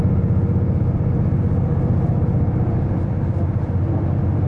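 Steady low rumble of a road vehicle's engine and tyres, heard from inside the cabin while driving at speed, with a faint engine hum running through it.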